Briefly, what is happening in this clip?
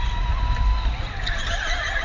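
Electric go-kart motor whining.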